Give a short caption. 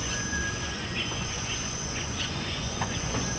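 River shallows with people wading and splashing, scattered splashes over a steady outdoor hiss, a high steady whine, and two short whistled bird notes.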